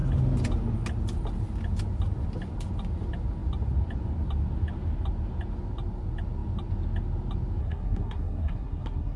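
A car's turn-signal indicator clicking steadily, about three clicks a second, heard inside the cabin over the low rumble of the moving car.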